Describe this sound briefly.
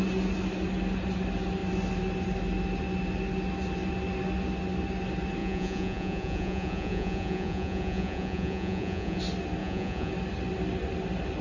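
Lausanne M2 rubber-tyred automated metro train running, heard from inside the front of the car.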